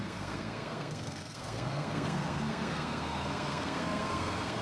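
A farm machine's diesel engine running hard while the machine sits stuck in deep mud and will not move. Its note drops briefly about one and a half seconds in, then picks up again.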